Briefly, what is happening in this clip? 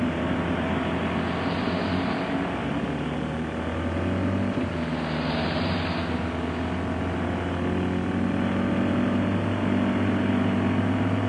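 Mini hatchback driving at speed, heard from inside the cabin.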